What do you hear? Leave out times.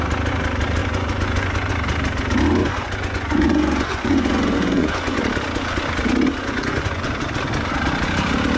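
Trail motorcycle engine running under way off-road, with repeated short swells of throttle over a steady engine note.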